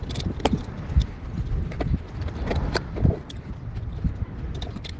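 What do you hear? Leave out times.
Irregular clicks, taps and knocks of hands working at a diesel heater's battery tray, handling the tray and its wiring to reconnect the battery.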